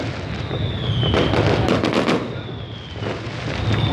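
Fireworks going off in rapid pops and bangs, with three high whistling tones that each fall slightly in pitch, over the steady noise of a large street crowd.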